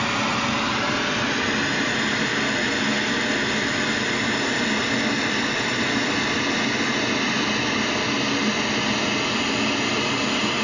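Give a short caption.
Oxy-acetylene powder spray-welding torch burning with a steady hiss while spraying metal powder onto a shaft.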